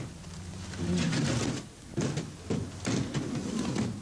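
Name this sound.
wooden pole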